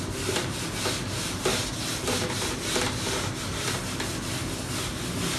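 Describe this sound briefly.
Handheld whiteboard eraser wiping marker off a whiteboard in a series of faint, repeated rubbing strokes.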